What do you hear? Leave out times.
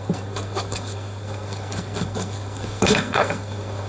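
Felt-tip permanent marker dabbing and scratching on the plastidip-coated mylar sleeving of a fly's tail.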